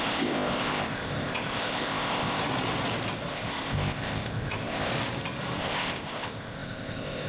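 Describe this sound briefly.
Industrial sewing machine stitching fabric in several runs, over a steady din of factory machinery.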